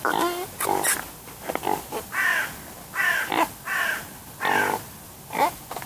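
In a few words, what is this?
animal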